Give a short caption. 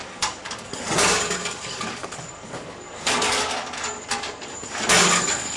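Weighed batches of steel bolts from a double linear weigher dropping down a stainless-steel chute into a cardboard box.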